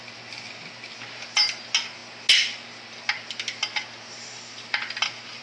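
Scattered metallic clinks and clanks from hand tools and exhaust pipework as a cat-back exhaust is fitted under a car, with a quick run of light clicks in the middle. A steady low hum lies beneath.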